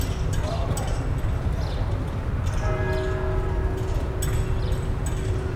Iċ-Ċittadella, Victoria, Malta - square ambience
Pjazza Katidral, Victoria, Gozo island, afternoon ambience on cathedral square
(SD702, DPA4060)
4 April, ~16:00